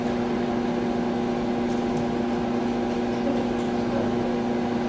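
Room tone: a steady hum, with a few faint ticks about two seconds in.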